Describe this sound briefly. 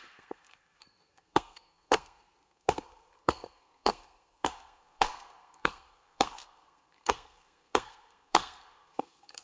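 Hatchet blows splitting thin pieces off a block of wood on a chopping stump.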